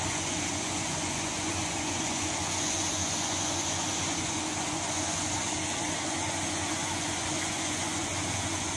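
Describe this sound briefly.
Paddlewheel aerators on a shrimp pond running steadily: a constant motor hum over the even rush of churned, splashing water.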